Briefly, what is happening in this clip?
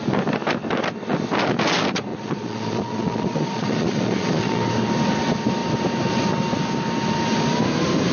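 Wind buffeting the microphone aboard a motorboat running at speed, with the boat's engine and rushing water underneath in a continuous, gusting roar.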